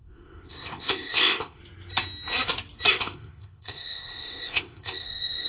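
Cordless impact wrench with a 24 mm socket driving a scissor jack's screw to lift a truck's front differential. It gives short bursts of whirring and clatter, then two steady runs of motor whine from about three and a half seconds in.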